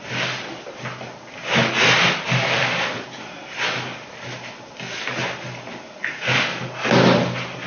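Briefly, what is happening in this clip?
Hands kneading hot-water dumpling dough in a plastic bowl: irregular squishing and rubbing, with occasional sharp knocks.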